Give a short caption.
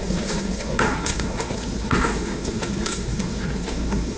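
Close-miked eating of soupy instant noodles.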